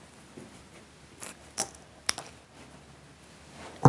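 Florist's scissors snipping foliage stems: a few separate sharp clicks, the loudest near the end.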